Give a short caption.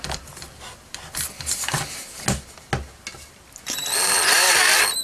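Black+Decker cordless drill boring a 5 mm hole through the hard red plastic of a vintage toy vehicle.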